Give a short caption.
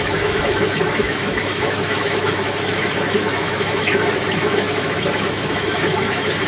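Steady rushing noise, like running water, with no distinct events.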